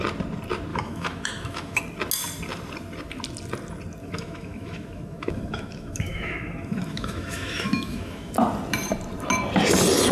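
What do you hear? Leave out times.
Eating and tableware sounds at a meal: chopsticks and metal utensils clicking against ceramic bowls and plates, with chewing and slurping.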